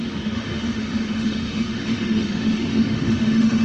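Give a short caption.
Passenger coaches of the New Delhi–Lucknow Tejas Express rolling past.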